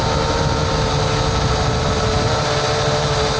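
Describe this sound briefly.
Motor and propeller of a small aircraft in flight, heard from an onboard camera: a steady, unchanging whine, with wind buffeting the microphone underneath.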